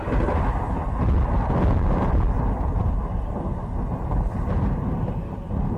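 Thunder rolling in one long, continuous deep rumble.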